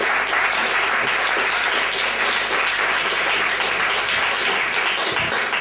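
Audience applause, dense clapping that thins out and dies away about five and a half seconds in.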